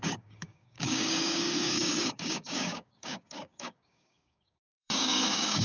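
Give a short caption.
Cordless drill/driver driving the mounting screws of a marine speaker into a fibreglass panel.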